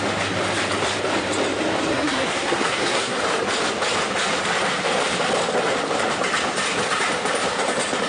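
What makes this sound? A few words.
train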